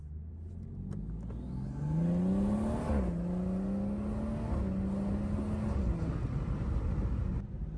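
Tuned BMW 340i's turbocharged 3.0-litre inline-six accelerating hard, heard from inside the cabin. The engine note climbs, drops at an upshift about two and a half seconds in, climbs again and holds, then drops once more about five and a half seconds in.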